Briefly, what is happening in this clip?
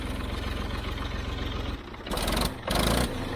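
Old Ford backhoe's engine running, freshly brought back to life after sitting for years, its level rising and falling, with several short loud bursts over the steady rumble.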